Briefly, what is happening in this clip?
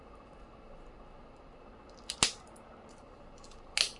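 Paper handling of a hardcover book and its paper dust jacket.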